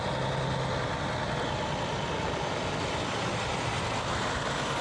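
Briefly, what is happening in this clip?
2009 International 7400 6x6 water truck's diesel engine running as the truck drives on a dirt road, growing louder as it approaches.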